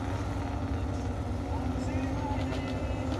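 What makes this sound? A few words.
drag car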